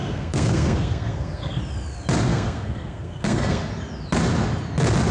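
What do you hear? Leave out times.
Aerial firework shells bursting overhead.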